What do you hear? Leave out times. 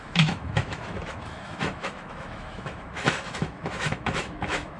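Plastic oil-filling jug and its hose spout being handled and capped: scattered light plastic clicks and knocks.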